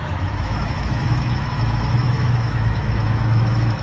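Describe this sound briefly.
FDNY tower ladder fire truck's diesel engine rumbling as the truck drives up and turns through the intersection.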